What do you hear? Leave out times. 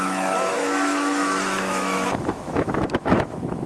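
Radio-controlled scale model of a Ki-84 Hayate fighter: its motor and propeller run at high power with a high whine during the takeoff run.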